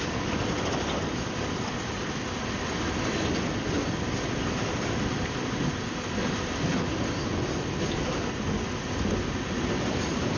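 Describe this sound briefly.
Coal train cars rolling past at close range: a steady rumble of steel wheels on rail with a clickety-clack over the rail joints.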